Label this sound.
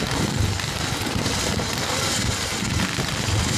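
motorcycle engines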